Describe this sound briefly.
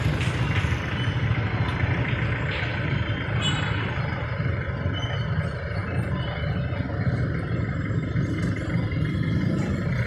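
Outdoor street ambience: a steady low rumble of traffic.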